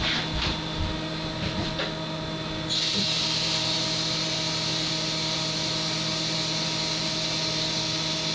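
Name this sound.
faucet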